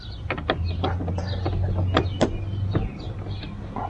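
Light plastic clicks and taps as a hard plastic rear mudguard is pressed by hand into the slots of a wheel arch, over a low steady hum that fades out about three seconds in.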